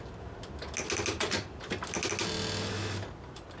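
Juki computerized industrial lockstitch sewing machine stitching in two short runs of rapid needle clatter, about a second in and again about two seconds in, with a low motor hum between them.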